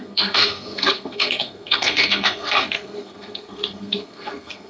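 Computer keyboard typing: a quick run of keystrokes for about three seconds, then a few faint scattered taps.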